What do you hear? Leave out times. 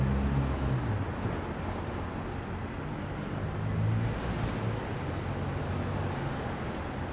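Street traffic: cars passing with steady road noise.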